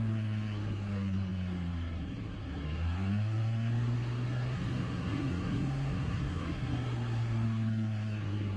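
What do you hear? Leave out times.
Cummins 12-valve inline-six diesel held at about 2,000 RPM to break in a new 188/220 flat-tappet camshaft, running loud and steady, heard from the cab.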